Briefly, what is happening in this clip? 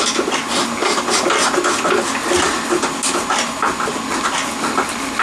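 Phillips screwdriver turning a screw by hand into the games table's frame.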